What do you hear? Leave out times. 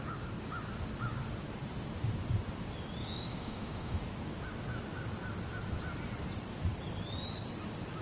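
Steady, high-pitched chorus of summer insects.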